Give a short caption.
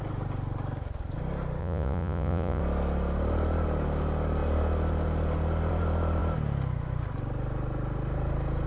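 A three-wheeled motorcycle's engine running as it is ridden along.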